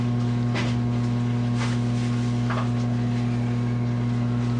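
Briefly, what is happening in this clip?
Steady low electrical hum inside a JR West 223 series 1000 subseries electric train car.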